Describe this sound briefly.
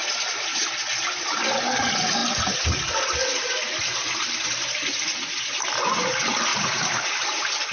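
Pond water rushing steadily into a DIY skimmer made from a cut plastic bottle on a submersible pump's intake, swirling down through the bottle.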